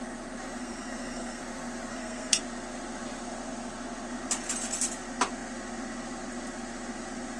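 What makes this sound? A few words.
glassblowing torch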